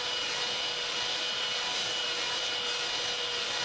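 Electric mixer running steadily, its beaters whipping heavy cream and powdered sugar in a glass bowl, close to stiff peaks.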